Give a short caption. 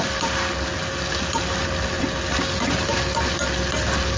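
Shishito peppers and tuna stir-frying in a pan.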